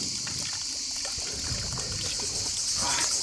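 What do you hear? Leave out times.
Water trickling and sloshing in a stone trough as a wet Newfoundland dog lies and shifts in it, with occasional low splashes.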